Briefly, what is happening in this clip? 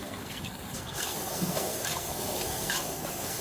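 Food sizzling in a hot wok while a metal spatula clinks and scrapes against the pan as it is stirred.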